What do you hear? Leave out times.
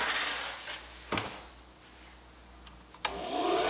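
A few knocks as a wooden board is handled on the saw table.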